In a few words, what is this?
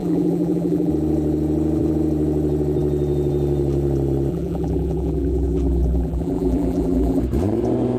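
car engine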